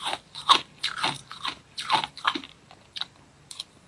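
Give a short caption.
Mouthfuls of blue shaved ice being bitten and chewed.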